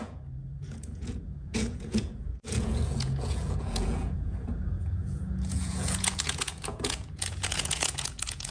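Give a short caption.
Plastic and foil snack wrappers crinkling and tearing as they are pulled open by hand, with light clicks of snacks being laid into a bowl.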